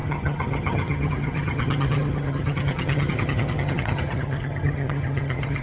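Engine of a small fishing boat running steadily, its note carrying a fast, even pulse.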